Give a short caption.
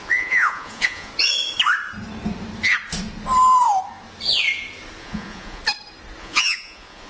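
African grey parrot whistling.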